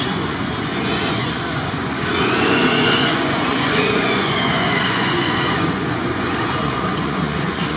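Hot oil sizzling in a large kadai as balls of rice batter are dropped in to deep-fry as punugulu, over steady roadside traffic.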